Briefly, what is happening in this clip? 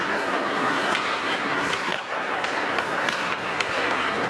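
Ice hockey skates scraping and carving on the ice, with several sharp clacks of sticks striking the puck.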